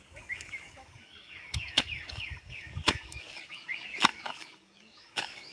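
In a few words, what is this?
knocks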